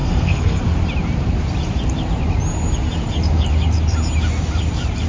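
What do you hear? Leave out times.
Small birds chirping in quick runs of short, high calls, over a steady low rumble.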